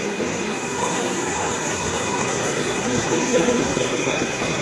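TYM T264 compact tractor's diesel engine running under heavy load, driving a 5-foot PTO rotary tiller through hard, never-tilled clay. A steady drone with a faint whine, growing slightly louder.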